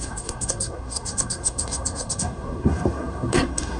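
Straight grooming scissors snipping through the hair on the edge of a Westie's ear in a quick run of small, faint cuts that stop a little after halfway, followed by one sharper click near the end.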